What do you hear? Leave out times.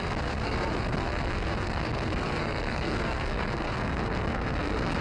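Strong wind buffeting the camera microphone: a loud, steady rumble of wind noise with no let-up.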